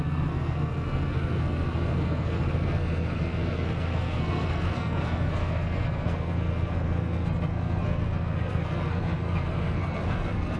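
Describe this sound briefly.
Mack R-series truck's diesel engine running steadily under way, a loud low drone heard from inside the cab mixed with road noise.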